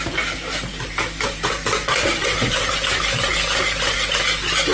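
Wire whisk beating eggs and flour into a batter in a plastic bowl: quick, repeated clicking and scraping strokes of the whisk against the bowl.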